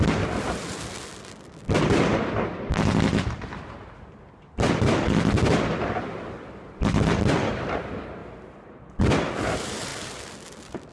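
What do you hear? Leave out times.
Weco Black Mamba 36-shot firework cake firing its shells three at a time.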